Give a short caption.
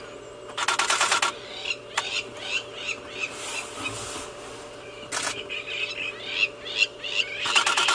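Crowned lapwings calling over and over in short, high, repeated notes.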